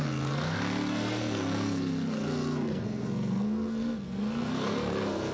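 Formula Offroad buggy's engine revving hard under load as it climbs a steep, loose dirt hill, its pitch rising and falling several times as the throttle is worked, with a brief dip about two and a half seconds in.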